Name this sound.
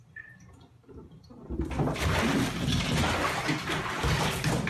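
water splash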